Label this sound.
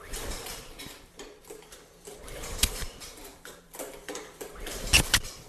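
pull starter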